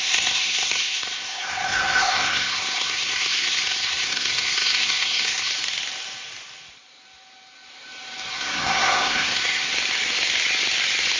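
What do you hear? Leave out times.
HO scale model Railjet train, a Märklin Taurus locomotive with its coaches, running on the layout track.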